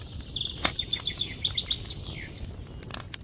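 Small birds chirping in a quick run of high, rapid chirps for about the first two and a half seconds, over a low steady outdoor rumble with scattered clicks.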